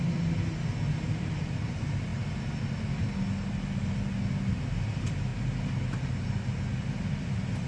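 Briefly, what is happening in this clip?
Towbarless pushback tug's engine running under load as it pushes a Boeing 737-800 back, a steady low drone whose pitch steps up and down several times.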